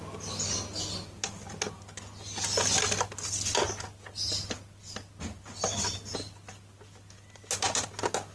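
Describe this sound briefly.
Hands and a screwdriver working on a stand fan's white plastic motor housing: irregular clicks, taps and scrapes of plastic and metal, with a few sharper clicks, as the casing is unscrewed and pulled apart from the motor.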